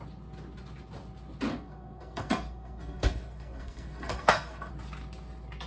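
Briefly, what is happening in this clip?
Kitchen handling sounds.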